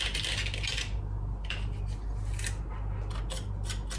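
A knife scraping and clicking against a garlic press, clearing out pressed garlic: a quick run of strokes for about the first second, then a few scattered clicks.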